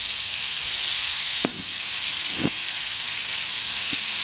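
Western diamondback rattlesnake rattling its tail, a steady, unbroken high buzz: the snake's defensive warning. A few faint clicks come through over it.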